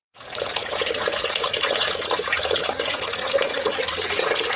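Tap water running into a metal pot of cut fish pieces, with splashing and sloshing as a hand rinses the fish in the water.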